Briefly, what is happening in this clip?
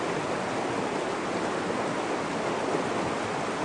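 Spring-fed river rushing fast over a shallow stony bed in white-water riffles: a steady, even rush of water with no breaks.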